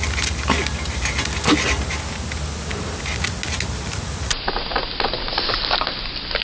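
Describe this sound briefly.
Scattered faint clicks and ticks over a low hum.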